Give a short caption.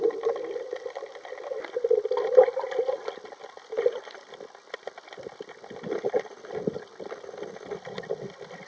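Muffled gurgling and sloshing of water heard by a camera held underwater, swelling and fading unevenly with a few small knocks.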